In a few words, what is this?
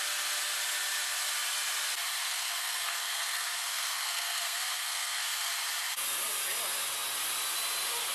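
woodworking machine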